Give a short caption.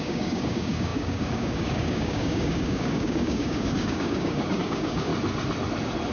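A freight train of autorack cars rolling past at close range, a loud steady rumble of steel wheels on the rails.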